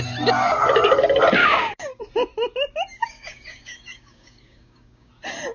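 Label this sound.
laughter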